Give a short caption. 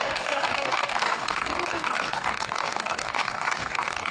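A small group of people clapping steadily.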